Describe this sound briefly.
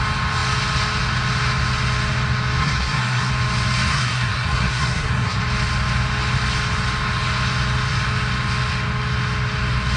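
Claas Lexion 430 combine harvester threshing rapeseed, its engine and threshing machinery running in a steady hum with several held tones.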